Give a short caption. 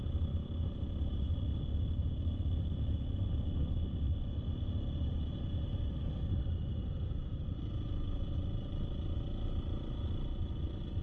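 Husqvarna dirt bike engine running at a steady cruise, heard from the bike itself, with a low rumble underneath.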